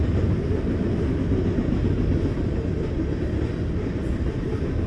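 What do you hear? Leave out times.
Freight train of covered hopper cars rolling past.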